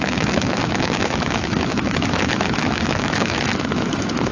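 Heavy rain falling steadily, a dense patter of drops on water and ground. It turns a little duller near the end.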